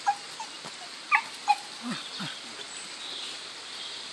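Mini English bull terrier whimpering: four short, high yips in the first two seconds, then two lower, falling whines. It is eager for its bottle floating in the river but won't go into the water.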